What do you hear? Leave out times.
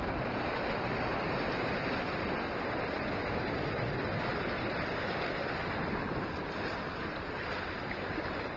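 Ocean swell washing against shoreline rocks, with wind on the microphone.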